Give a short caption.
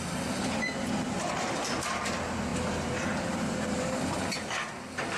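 Hyundai tracked excavator's diesel engine running steadily, with repeated crunches, cracks and knocks as its grab breaks up and drops timber framing and sheet metal from the building.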